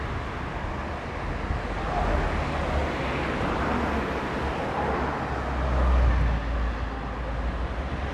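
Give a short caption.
City road traffic, with cars driving past one after another, their noise swelling and fading.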